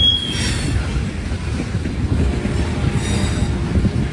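Freight train cars rolling past with a steady rumble of wheels on the rails, and a brief high-pitched squeal just after the start.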